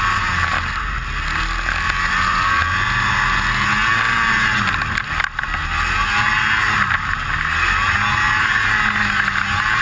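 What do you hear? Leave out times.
Snowmobile engine running under throttle, its pitch rising and falling again and again as the throttle is worked, with a rattle of unknown cause throughout.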